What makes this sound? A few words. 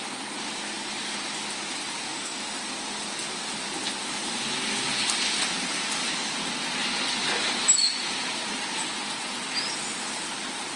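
rain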